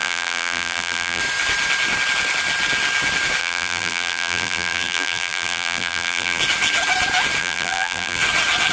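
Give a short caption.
Electric hand mixer running steadily, its beaters whipping instant coffee, sugar and cold water into a stiff foam in a plastic bowl.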